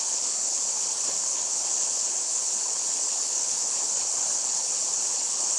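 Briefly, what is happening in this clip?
Shallow stream flowing over rocks: a steady, unbroken hiss of running water.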